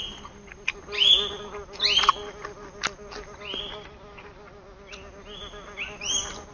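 An insect buzzing steadily close by, while a bird gives short whistled calls about six times at uneven intervals; a few faint clicks.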